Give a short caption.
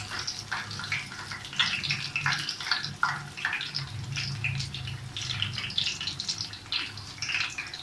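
Besan-battered surmai fish deep-frying in hot oil in an iron karahi.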